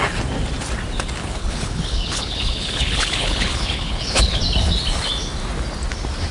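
Slow footsteps on a wet forest path, about one every second or so, over a low steady outdoor rumble. From about two seconds in, a small bird sings one long high-pitched phrase lasting some three seconds.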